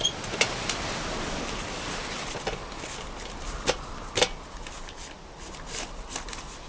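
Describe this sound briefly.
Metal spoon clinking against a steel pot as sundal is stirred and scooped out.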